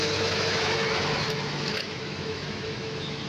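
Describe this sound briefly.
Steady background traffic noise with vehicles passing.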